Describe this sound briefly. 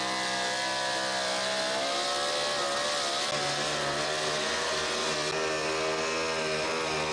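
Pro stock 4x4 pulling truck's engine revving up hard as the truck starts its pull and holding at high revs, with the pitch wavering, while it drags the weight sled down the track.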